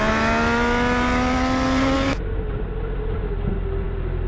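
Superbike engine revving high, its pitch climbing steadily as it accelerates. About halfway through it cuts to a lower, steadier engine rumble.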